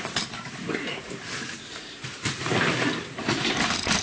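Monofilament gill net rustling while being handled, with its hard round floats clacking and knocking against each other in a run of sharp clicks.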